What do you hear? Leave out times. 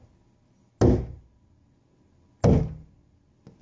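Sharp knocks on a hard surface close by.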